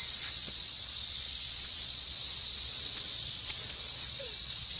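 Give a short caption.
Steady, high-pitched insect chorus of a tropical forest, droning without a break.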